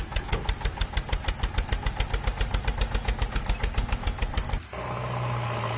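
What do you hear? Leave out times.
Motor vehicle engine sounds in several abruptly changing segments.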